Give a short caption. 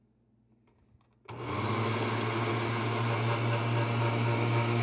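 A single click.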